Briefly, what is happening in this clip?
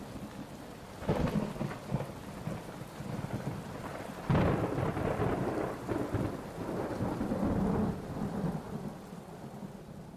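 Thunderstorm.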